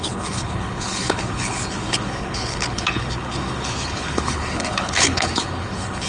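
Tennis ball struck by rackets and bouncing on a hard court during a wheelchair tennis rally: a string of sharp pops at uneven intervals, the loudest about every two seconds, over a low steady hum.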